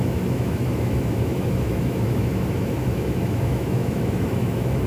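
A boat's engine running steadily under way, heard from aboard as a loud, even low drone.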